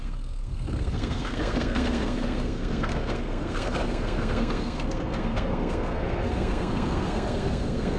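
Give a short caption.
Loud rushing noise of a mountain bike being ridden over rough ground, wind and tyre rumble with scattered rattles and knocks.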